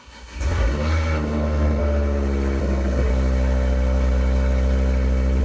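A car engine starting: a short lead-in, then it catches about half a second in with a quick rise in pitch that settles into a loud, steady idle.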